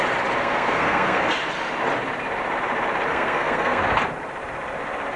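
Heavy truck running as it slowly manoeuvres a loaded container semi-trailer, a steady diesel rumble with a single knock about three and a half seconds in, after which the sound turns a little quieter.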